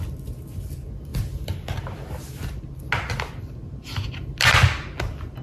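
Hands working crescent-roll dough on a wooden cutting board: faint rustles and light taps, with a kitchen knife cutting the dough against the board. A sharper knock of the knife on the board about four and a half seconds in is the loudest sound.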